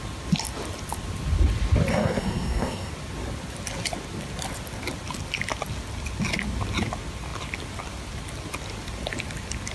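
Chow chow gnawing and chewing a hard chew stick: faint, irregular crunches and clicks of teeth on the chew, with a few soft low thuds about one and a half seconds in.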